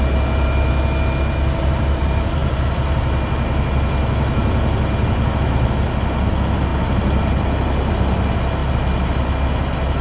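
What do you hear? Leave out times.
International 7400 bucket truck's 7.6-litre six-cylinder DT466 diesel running steadily with a deep hum and a steady whine, while the Altec aerial boom is lowered toward its stowed position.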